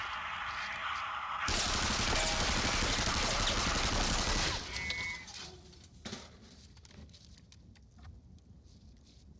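A heavy volley of rifle fire, many shots overlapping for about three seconds, then cutting off abruptly. A few faint scattered shots and a thud follow.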